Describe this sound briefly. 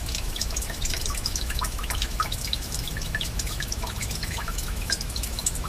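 Really old gasoline leaking from a broken valve on an old generator, dripping into a drain pan of gas below: many small, irregular drips in quick succession, faint.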